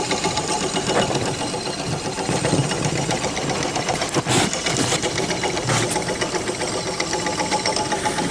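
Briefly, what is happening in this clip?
Antique spring-driven clockwork roasting spit running: its gear train turns with a fast, steady mechanical whirr and clatter. A few sharper clicks stand out over it.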